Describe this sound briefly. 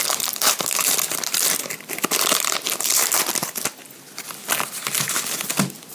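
Hockey card pack wrappers, paper and foil, being torn open and crinkled in the hands in a long run of loud crackling bursts.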